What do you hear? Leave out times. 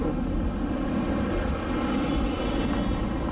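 City street traffic: motorbikes and cars passing in a steady rumble, with faint voices in the background.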